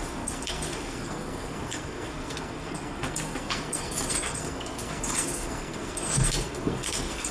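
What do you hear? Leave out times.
Chewing and lip-smacking as two people eat breakfast sandwiches, heard as scattered small clicks and crackles.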